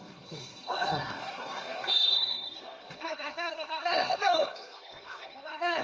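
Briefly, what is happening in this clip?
Shouting from players and onlookers during a basketball game, with a basketball bouncing on the court as it is dribbled up the floor.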